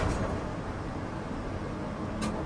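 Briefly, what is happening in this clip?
Heavy machinery rumbling, with scattered metallic clanks and faint squeaks.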